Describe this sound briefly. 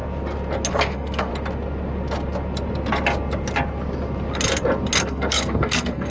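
Steel tie-down chain clanking and a ratchet load binder being worked by hand, its pawl clicking in irregular runs, while the chain is tightened over a dozer on a lowboy trailer.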